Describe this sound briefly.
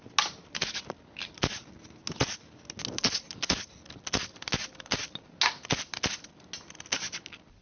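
Cordless power tool spinning out the timing-cover bolts on a Ford 5.0 Coyote V8 in many short bursts, one bolt after another, with rattles of loosened bolts.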